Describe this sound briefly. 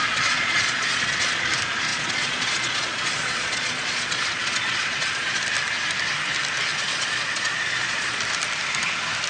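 N-scale model train cars rolling along the track: a steady whirr of small wheels on rail with rapid faint clicking over the rail joints.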